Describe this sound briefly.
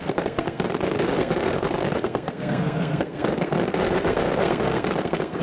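Ground-fired fireworks shooting off a rapid, unbroken stream of shots with dense crackling and popping.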